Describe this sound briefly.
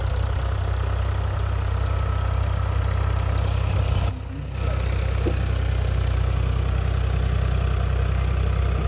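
A diesel tractor engine running at a steady, even speed.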